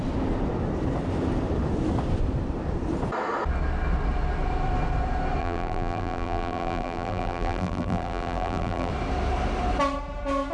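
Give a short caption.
Freight trains passing at speed, wheels rumbling and clattering over the rails.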